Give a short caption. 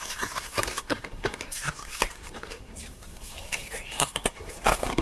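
Hard, clear ice cubes being bitten and crunched between the teeth, a fast, unbroken run of sharp cracking crunches picked up close by a clip-on microphone.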